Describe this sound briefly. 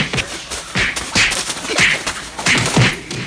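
Large rolls of bubble wrap being swung and smacked against each other and against bodies in a play fight.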